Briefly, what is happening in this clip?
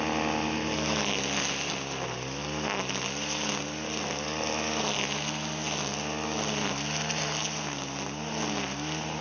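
Gas string trimmer engine running at high speed while cutting weeds, its pitch dipping and recovering many times as the line takes load.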